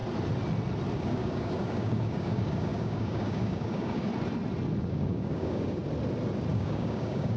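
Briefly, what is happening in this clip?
Steady rush of air around a glider in flight, heard as a loud, even, low rumble of wind noise on the microphone.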